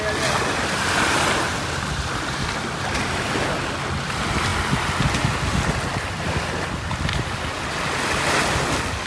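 Small waves washing onto a sandy beach, with wind buffeting the microphone. A low steady rumble runs underneath.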